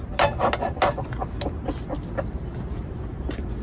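A few light clinks and knocks as a turbo broiler's glass bowl with its metal rim is set down on the plastic base unit, the sharpest about a second in, with one more later on.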